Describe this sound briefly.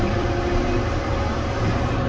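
Tractor engine running steadily, heard from inside the cab.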